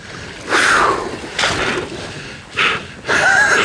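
A man breathing hard from exertion: a loud gasp about a second in, a few shorter breaths, then a short wavering vocal strain near the end.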